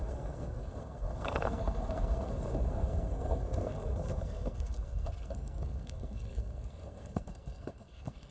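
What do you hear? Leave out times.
Wheels rolling on asphalt, with wind buffeting the microphone, while moving along a road.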